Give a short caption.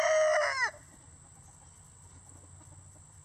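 Roosters crowing.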